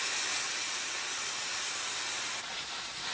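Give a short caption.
Propane-oxygen cutting torch hissing steadily as it cuts through steel.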